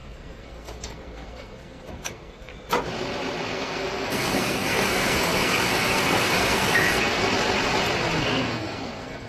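Metal lathe turning a large steel hydraulic jack cylinder: a sharp click about two and a half seconds in, then the spinning chuck and the tool bit cutting the steel make a dense, steady machining noise that grows louder and fades near the end.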